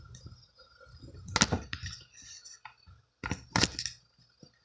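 Handling noise from a hand-held phone rubbing and bumping, with scattered sharp clicks and knocks of small hard objects being handled and set down; the two loudest knocks come about one and a half and nearly four seconds in.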